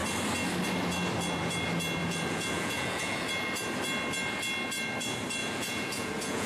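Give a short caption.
Union Pacific ES44AC diesel-electric locomotives pass with the lead engine's multi-chime air horn sounding a chord.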